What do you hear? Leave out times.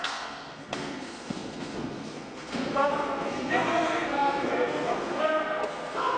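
Ringside voices shouting in a large, echoing hall.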